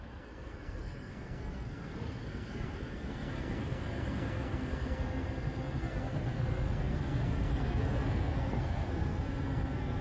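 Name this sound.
train horn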